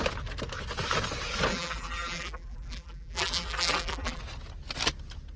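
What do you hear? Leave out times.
Rustling, crinkling noise that comes and goes, broken by several short pauses, over a low steady hum.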